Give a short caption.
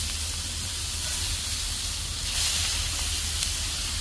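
Beef smash patties and chopped onions sizzling steadily on a hot flat-top griddle, with a low steady hum underneath. A metal spatula scrapes under the patties to flip them.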